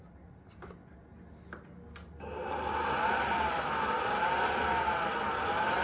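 Electric stand mixer switched on about two seconds in, after a few faint clicks, then running steadily with a whirring motor whine that wavers slightly in pitch. Its flat beater is creaming sugar and egg in a stainless steel bowl.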